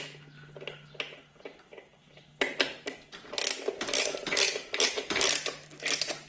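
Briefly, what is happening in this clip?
Hand ratchet clicking as the bolts of an L98 V8's upper intake plenum are tightened. A few scattered clicks come first.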